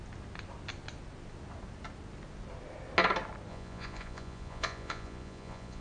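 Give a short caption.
Small plastic and metal suspension parts of a Traxxas Revo 3.3 RC truck handled by hand.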